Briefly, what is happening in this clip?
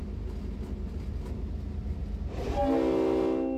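N class diesel locomotive running along the line with a steady low drone.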